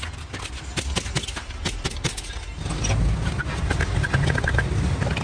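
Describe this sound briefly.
Thin steel transformer laminations clinking and rattling as they are cut on a hand shear, sorted and stacked.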